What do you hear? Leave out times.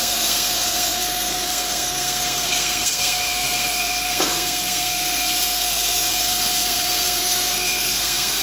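A CNC steel strip drilling and bending machine running: a steady whirring hiss with a constant hum, and a few sharp clicks and knocks from its tooling.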